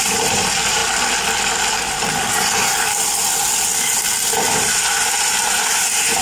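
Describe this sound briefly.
Beef strips and vegetables sizzling steadily in a hot honeycomb-textured stainless fry pan, with a spatula stirring and scraping through them now and then.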